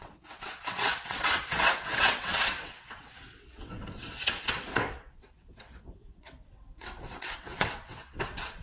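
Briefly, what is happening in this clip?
Kids' scissors snipping through green construction paper in a long run of short cutting strokes, with the paper rustling as it is turned.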